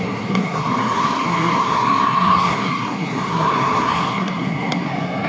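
A small motor whining steadily. It spins up shortly after the start, runs for about five seconds, then winds down with a falling pitch near the end.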